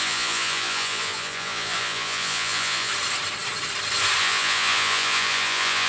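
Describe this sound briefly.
Feed crushing and mixing machine running steadily, crushing feed: a loud, even grinding noise with a steady low hum underneath.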